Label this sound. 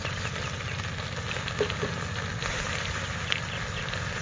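sizzling fish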